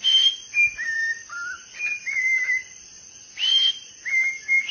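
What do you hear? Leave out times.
A whiteface cockatiel whistling a learned tune. About a dozen clear notes step down and back up in pitch, some of them sliding.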